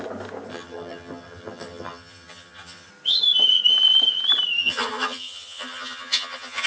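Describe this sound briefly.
Handling and workshop noises from an axe on a wooden workbench: irregular clinks, knocks and rubbing.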